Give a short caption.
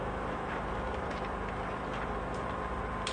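Scattered sharp clicks and crackles of stiff plastic window film being handled and tucked into the window frame's rubber seal, over a steady background hum.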